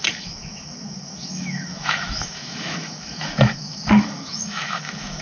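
Insects chirring steadily at a high pitch, with a few sharp clicks and knocks scattered through, the loudest about four seconds in.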